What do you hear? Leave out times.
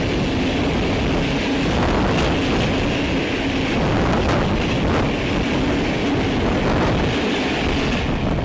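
Freight train of covered cement hopper wagons passing close at speed: a loud rumble and clatter of wheels on the rails with a steady hum and regular knocks.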